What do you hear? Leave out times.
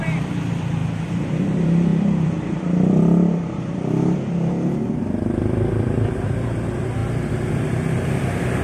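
Buses' diesel engines running as they move slowly past at close range, amid street traffic and motorcycles.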